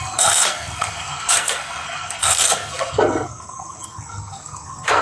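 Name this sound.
metal clinks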